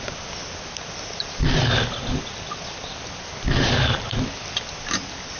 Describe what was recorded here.
contact microphones placed on the pontoon bridge